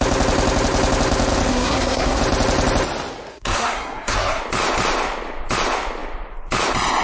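Gunfire: a continuous automatic burst for about three seconds, then single shots about two a second, each trailing off.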